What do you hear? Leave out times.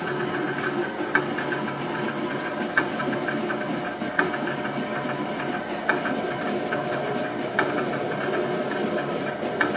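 15-inch portable stencil-cutting plotter cutting sandblast rubber stencil material: its motors whine steadily in several tones as the head and rollers move.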